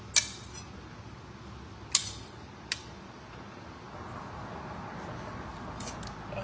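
A table knife clinks and taps against a metal plate a handful of times, sharp separate clicks spread a second or more apart, as a small child cuts fruit on it, over a steady low room hum.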